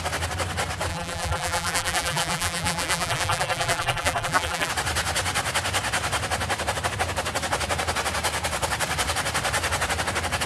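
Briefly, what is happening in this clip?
Stiff plastic-bristled brush scrubbing a soapy carpet sample on a stone surface: rapid, steady back-and-forth strokes through wet foam.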